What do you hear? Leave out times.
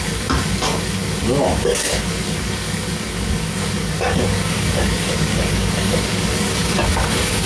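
Diced onion, garlic, leek and pumpkin sweating in olive oil in a pot, sizzling as they are stirred with a spoon that knocks sharply against the pot.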